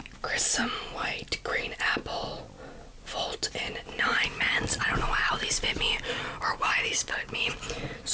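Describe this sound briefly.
Close-miked whispering, with soft taps and scrapes from hands handling cardboard shoeboxes.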